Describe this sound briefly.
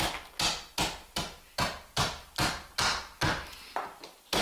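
Small carving axe hewing a green-wood spoon blank on a chopping block.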